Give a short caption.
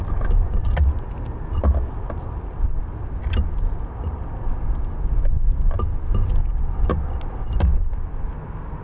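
Outdoor ambience with a low, gusting rumble that rises and falls and dominates the sound, and scattered sharp clicks and taps throughout.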